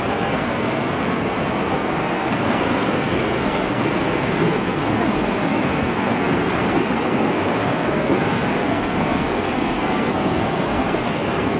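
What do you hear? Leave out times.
Fast-flowing, shallow mountain river rushing over rocks close to the microphone: a steady, unbroken rush of water.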